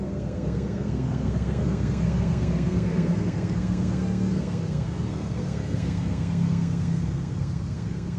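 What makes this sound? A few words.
motor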